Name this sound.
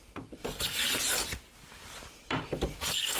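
hand plane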